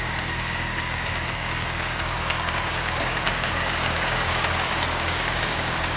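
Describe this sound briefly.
OO gauge model West Country class steam locomotive and its train of coaches running along the track: a steady rolling rush that grows louder.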